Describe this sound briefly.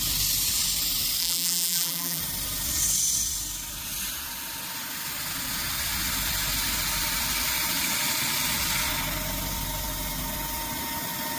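A PrintNC Pro CNC router spindle milling 6061 aluminium with an end mill, with a hiss from the coolant nozzle aimed at the cutter.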